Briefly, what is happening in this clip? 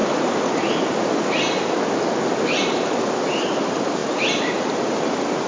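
Steady rush of wind through pine trees.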